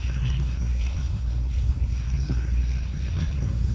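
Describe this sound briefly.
Steady low background hum with faint bird chirps scattered throughout.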